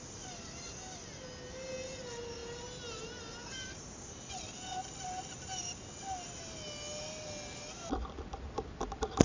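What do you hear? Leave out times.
Corded angle grinder cutting a foam-core composite sheet.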